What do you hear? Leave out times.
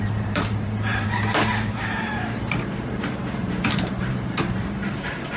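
Clicks and knocks of a phone being fitted and adjusted in a clamp holder on a desk.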